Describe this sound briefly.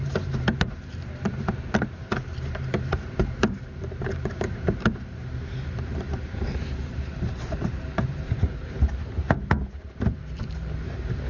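Irregular clicks and knocks of gloved hands prying and handling plastic interior trim around the headliner, over a steady low hum.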